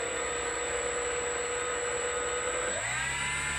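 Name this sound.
electric motor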